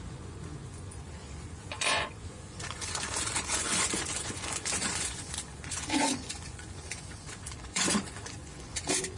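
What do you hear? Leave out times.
Steel bolts and nuts clinking as they are handled and set down, with several sharp clicks, between long stretches of a plastic parts bag crinkling.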